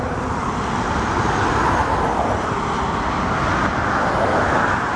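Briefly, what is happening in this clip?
Airbus A320-family airliner's twin jet engines at takeoff power: a loud, steady rush of engine noise.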